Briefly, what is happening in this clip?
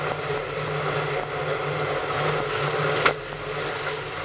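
Train running along the track with a steady mechanical hum and rumble.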